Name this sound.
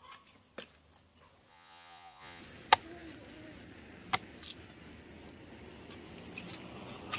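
chicken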